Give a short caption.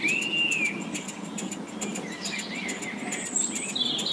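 Small birds chirping and singing over the rapid, even ticking of a Wig-Wag triple inline model steam engine running.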